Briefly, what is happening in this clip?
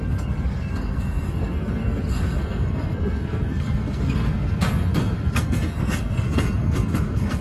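Double-stack intermodal well cars of a freight train rolling past close by: a steady rumble of steel wheels on rail, broken by scattered clicks and clanks, with faint high wheel squeal at times.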